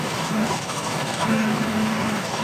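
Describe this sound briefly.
Inside the cabin of a 1988 Toyota Crown Wagon cruising at around 80–90 km/h: steady engine and road noise.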